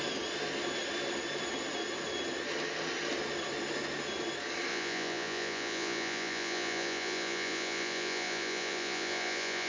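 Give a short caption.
Countertop blender with a glass jar running at speed, puréeing tomatoes, peppers and onions into a smooth liquid: a loud, steady motor whine that is switched on and shut off abruptly.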